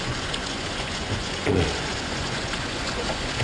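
Water at a vigorous rolling boil in a small aluminium cook pot over an alcohol stove: a steady bubbling, sizzling hiss. A single short, dull thump stands out about one and a half seconds in.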